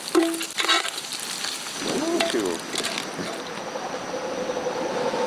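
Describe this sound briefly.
Steak sizzling and frying in a cast-iron pot over a campfire, broken by a couple of short voice sounds.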